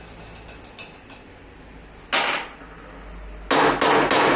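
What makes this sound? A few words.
hammer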